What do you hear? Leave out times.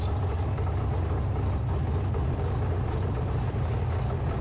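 Sprint car's engine running steadily at low revs as the car rolls slowly along at about 15 to 19 mph, a deep, even drone that does not rise or fall.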